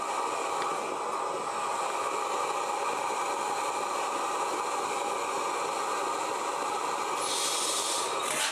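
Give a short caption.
1905 Reid 15 hp two-cycle hot-tube oilfield engine.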